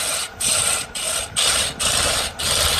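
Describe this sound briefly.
Hand-held chisel cutting into a cedar log spinning on a wood lathe, shavings tearing off.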